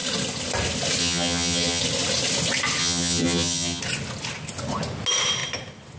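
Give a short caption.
Hands mixing minced dumpling filling in a glass bowl and dropping in an egg, with a few light knocks, over a steady rush like running tap water.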